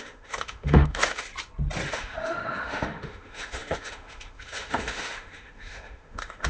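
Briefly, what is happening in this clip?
Trading-card packs and cards being handled: irregular clicks and taps.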